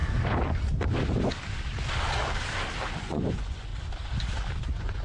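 Wind buffeting the microphone while skiing on one ski, with knocks as the ski rides and leaves a rail early on, then the ski scraping over packed, hard snow.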